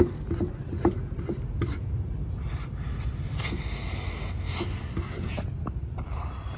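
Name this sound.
stirring stick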